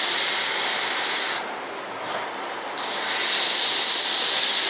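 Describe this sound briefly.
Airbrush spraying black paint.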